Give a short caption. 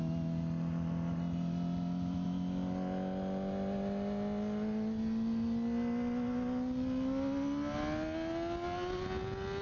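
A 2007 Yamaha R6's inline-four engine accelerating under steady throttle, its pitch rising slowly.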